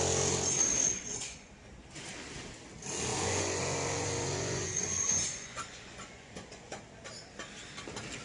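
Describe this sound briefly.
Machinery running during a concrete roof-slab pour.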